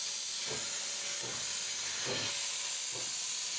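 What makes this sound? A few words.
steam locomotive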